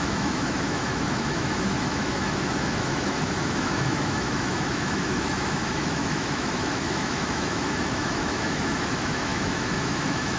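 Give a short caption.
Steady running noise of a French fries production line's machinery, potato conveyor and peeling machine, with a faint high steady whine.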